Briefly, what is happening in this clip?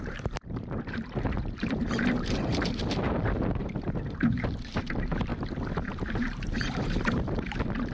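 Water rushing and splashing against the hull of a radio-controlled Laser model sailboat heeled over in choppy water, heard from a camera on its deck, with spray breaking over the bow and wind buffeting the microphone. The sound is continuous, broken by frequent short splashes.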